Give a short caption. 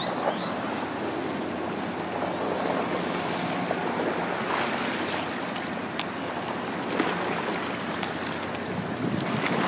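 Harbour water lapping against a stone sea wall, with wind on the microphone, as a steady rushing wash.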